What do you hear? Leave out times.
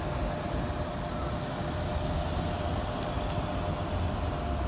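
City street traffic.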